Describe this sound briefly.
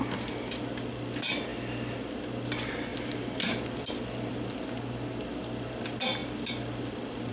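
Six or so sharp, irregularly spaced clinks of a plastic slotted spoon knocking against the stainless steel inner pot and wire steamer rack of an Instant Pot pressure cooker as cooked sweet potatoes are lifted out, over a faint steady low hum.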